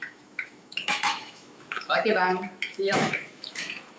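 Scattered clinks and knocks of dishes and kitchen items being handled, with a short spoken word near the end.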